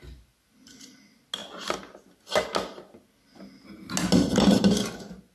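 Hand-blender parts and power cord being handled: scattered clatter, knocks and rubbing, loudest about four seconds in. The blender motor is not running.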